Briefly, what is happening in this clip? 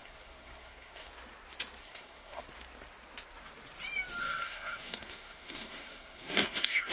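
A cat meowing several times.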